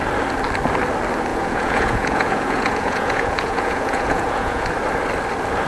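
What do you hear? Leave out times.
Steady rolling noise of a bicycle being ridden, with a faint constant hum and a few small rattles and clicks.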